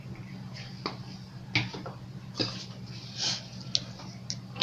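Irregular light clicks and taps of drafting tools being handled on a tabletop, about seven in a few seconds, over a low steady hum.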